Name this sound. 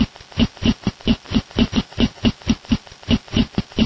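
ticking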